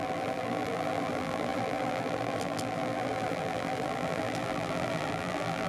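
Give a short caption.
Steady mechanical hum with several held tones, like a motor or fan running. It is overlaid by a few light scrapes and ticks of a metal spoon stirring rice in a cast pot.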